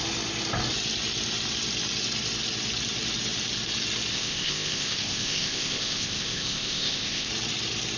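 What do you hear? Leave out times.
Food sizzling in a frying pan.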